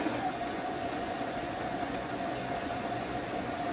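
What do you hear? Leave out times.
Electric domestic sewing machine running steadily as it stitches along the edge of silk fabric, its motor giving a steady whine.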